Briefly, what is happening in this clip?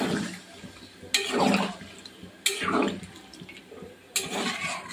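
Metal spatula stirring a wet chicken and potato curry in a kadai.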